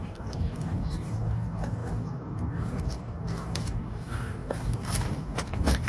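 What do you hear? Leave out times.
Footsteps approaching over a low steady outdoor hum.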